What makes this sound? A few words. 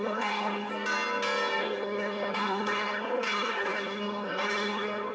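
church bell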